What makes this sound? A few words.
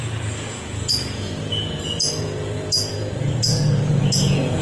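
lovebird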